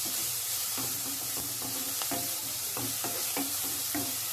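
Sliced onions, green chillies and ginger-garlic paste sizzling in hot oil in a non-stick kadai while a wooden spatula stirs and scrapes them round the pan. The steady frying hiss runs under irregular scraping strokes. This is the sauté stage, cooking off the raw smell of the ginger-garlic paste.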